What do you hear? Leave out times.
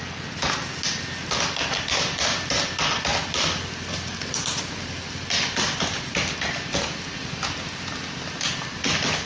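Typing on a computer keyboard: short runs of quick keystrokes with pauses between them.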